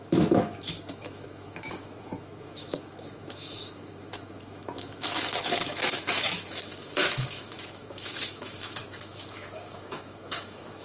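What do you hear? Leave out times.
Kitchen handling sounds while a plastic piping bag is filled with cream.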